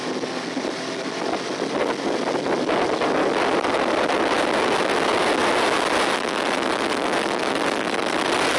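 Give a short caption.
A RIB's outboard motor running steadily under way, with a steady engine hum, water rush and wind on the microphone.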